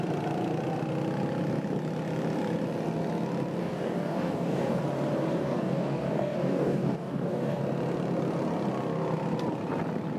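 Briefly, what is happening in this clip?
Go-kart's small petrol engine running at speed over a full stretch of the lap.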